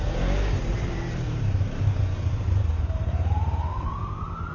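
Vehicle engine running under way with a low, steady drone. A siren wail climbs in pitch from about three seconds in.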